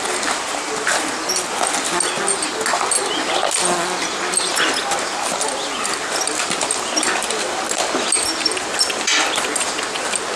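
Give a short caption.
A horse walking on a dirt arena: soft, irregular hoof footfalls with occasional sharper knocks.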